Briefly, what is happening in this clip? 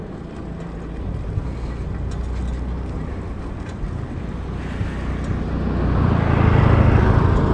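Riding noise from a bicycle on a rough village road.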